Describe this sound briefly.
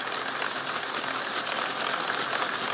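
Lego electric motors and gearing driving a toy car wash's spinning brushes and slow conveyor: a steady whirring with a fine, continuous rattle of gears and brushes.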